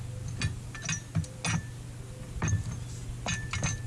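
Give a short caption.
Homemade steel pallet breaker levering a deck board off a wooden pallet.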